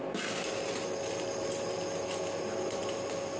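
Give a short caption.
Induction cooktop running with a steady hum while it heats an aluminium kadai of mustard oil, with a few short sharp clicks scattered through.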